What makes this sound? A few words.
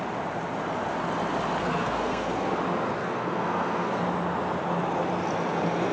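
ambulance siren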